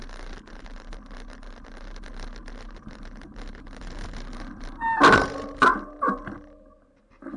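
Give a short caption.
Steady rumble of a bicycle being ridden over a rough grassy path.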